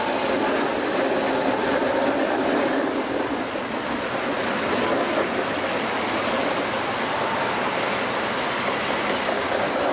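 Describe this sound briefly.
Electric trams rolling along street rails, a steady rumble of steel wheels on track with a faint wheel squeal, along with passing car traffic.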